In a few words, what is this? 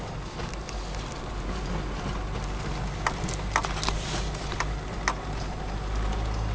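car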